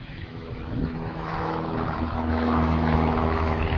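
A light aircraft's piston engine and propeller running nearby, with a steady pitch and getting louder from about half a second in.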